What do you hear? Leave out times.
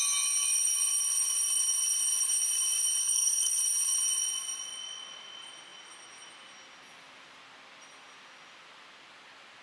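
Altar bell rung at the elevation of the consecrated chalice.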